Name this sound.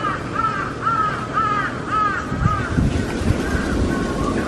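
crow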